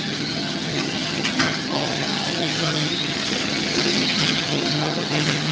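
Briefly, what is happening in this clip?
Trans Am-class slot cars racing on a multi-lane track.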